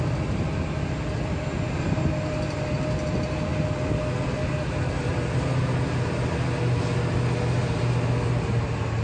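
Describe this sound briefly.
Monster-truck ride vehicle's engine running steadily as it drives along, heard from its open passenger deck, with a constant low drone.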